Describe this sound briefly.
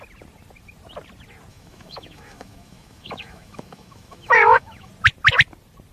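Common quail calling.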